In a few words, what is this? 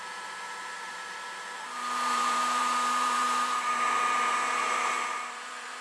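heat gun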